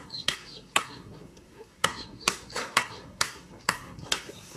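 A sledgehammer and a hand hammer striking red-hot car-axle steel on an anvil in turn: sharp blows about two a second, with a brief pause about a second in.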